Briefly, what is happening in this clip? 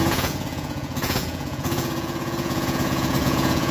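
Platinum 7.5 hp single-cylinder diesel engine running steadily at a constant speed.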